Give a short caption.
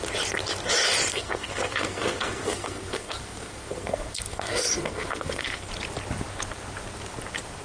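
Close-miked mouth sounds of a person chewing a mouthful of rice and goat meat: irregular clicks and smacks, with a few louder bursts.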